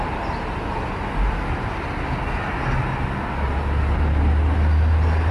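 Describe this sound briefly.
Outdoor city street ambience.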